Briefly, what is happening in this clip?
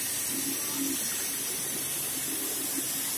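Heavy diesel engine of a wheeled runway-repair machine running steadily.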